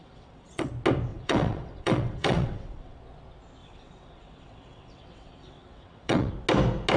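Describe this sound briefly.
Hammer driving cable staples into a wooden wall stud to fasten electrical cable. The blows come in two runs of sharp strikes.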